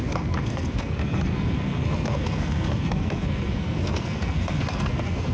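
Chicken pieces being tossed in a stainless steel platter covered with an upturned perforated steel bowl: scattered soft clicks and knocks of food against metal at irregular intervals, over a steady low background noise.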